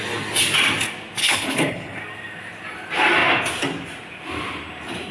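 Automatic ferrule marking and lug crimping machine running: irregular mechanical clacks and sharp clicks with short hissing bursts, the biggest burst about three seconds in.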